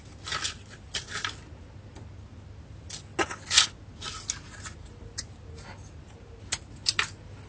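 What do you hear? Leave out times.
Paper and card cutouts being rummaged and sorted by hand in a plastic tray.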